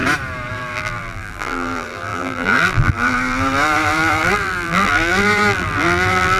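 Yamaha YZ85 two-stroke motocross engine revving hard, its pitch climbing and dropping several times as the throttle is worked and gears change, with a brief thump about two and a half seconds in.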